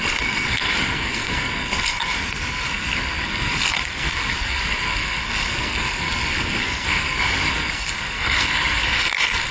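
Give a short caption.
Kiteboard planing over choppy water.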